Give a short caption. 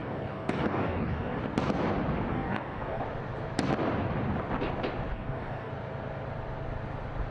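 Gunfire and explosions in street combat.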